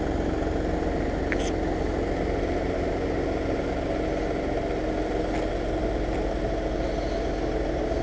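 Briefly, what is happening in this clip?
Steady drone of a running engine with a deep rumble underneath, holding one even level throughout, with a few faint clicks.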